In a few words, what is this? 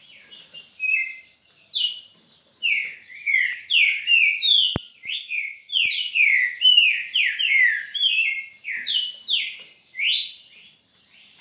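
songbird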